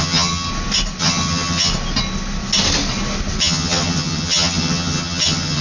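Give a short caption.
Metra commuter train cab car riding the rails.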